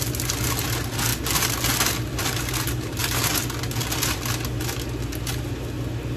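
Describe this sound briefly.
Plastic bag of spinach crinkling and rustling in short bursts as the leaves are shaken out into a pot, over a steady low hum.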